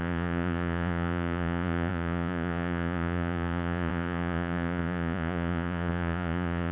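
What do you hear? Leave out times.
Single-engine light aircraft's engine and propeller droning steadily in flight, heard inside the cockpit.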